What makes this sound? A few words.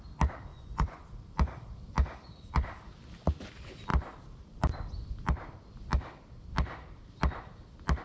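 wooden mallet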